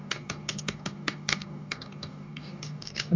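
Typing on a computer keyboard: a quick, irregular run of about twenty key clicks.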